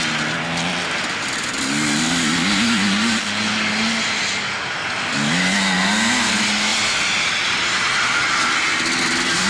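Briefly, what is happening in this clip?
Motocross motorcycle engines revving up and down, their notes rising and falling and at times overlapping as more than one bike runs.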